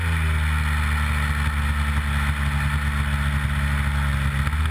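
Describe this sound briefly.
Nitro glow engine of a Big Stik 60 RC airplane in flight, heard from a camera mounted on the airframe.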